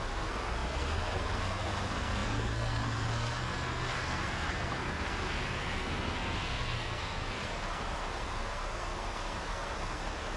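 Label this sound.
car engine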